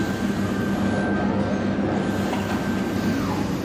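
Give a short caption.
Steady electrical hum and hiss of running factory machinery.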